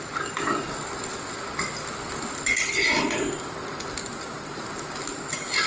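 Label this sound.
ladle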